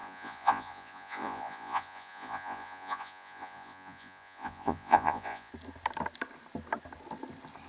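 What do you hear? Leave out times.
Muffled underwater sound heard through a diving camera's housing: irregular clicks and knocks from speargun and gear being handled, with a faint steady high tone behind them.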